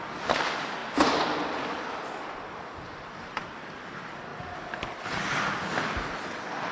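Ice hockey play in a rink: sharp cracks of sticks on pucks and pucks striking the boards, the loudest about a second in and ringing briefly, then a few lighter knocks. A rising hiss of skates scraping the ice comes near the end.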